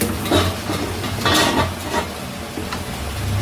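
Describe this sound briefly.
Chicken pieces sizzling in oil and green chilli paste in a kadai while a ladle stirs them, with a steady frying hiss. The ladle knocks sharply against the pan several times.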